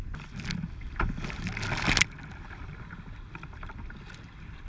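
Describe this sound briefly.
Wind buffeting the camera microphone over water sloshing and splashing against a sea kayak's hull in rough, breaking waves, with several sharp splashes.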